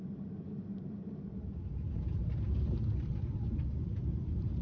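Airliner cabin noise: a steady low rumble of the aircraft that grows louder about two seconds in.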